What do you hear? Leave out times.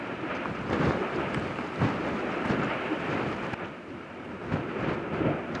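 Low rumble of a volcanic fissure eruption over a steady rushing noise, with irregular crackles and pops as lava spatters from the vent.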